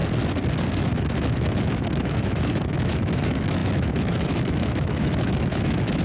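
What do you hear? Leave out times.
Steady road and wind noise of a moving car, heard from inside, with wind buffeting the microphone.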